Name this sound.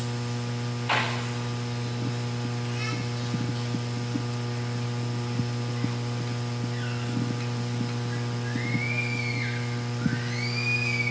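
crowd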